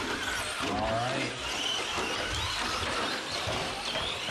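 Electric RC trucks running on a track: a busy mix of motor whine and tyre noise, with a short shout about a second in.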